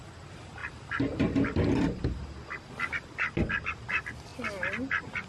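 Poultry calling: a cluster of low calls about half a second in, then a run of short, quick repeated calls, several a second, through the second half. A single sharp knock sounds near the middle.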